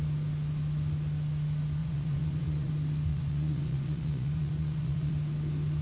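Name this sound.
hum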